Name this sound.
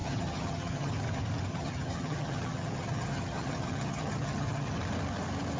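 race car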